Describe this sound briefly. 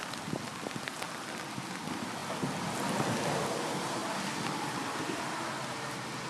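Rain falling on a kayak and the water around it: a steady hiss with many scattered single drop hits.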